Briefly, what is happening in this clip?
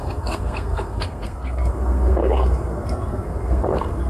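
Close-miked chewing and small mouth clicks as the last bits of a Vietnamese fresh spring roll are eaten, with some crunch from the raw vegetables.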